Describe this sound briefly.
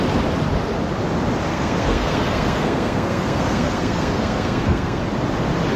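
Creek whitewater rapids rushing close up as a kayak runs through them: a loud, steady churning of water with no let-up.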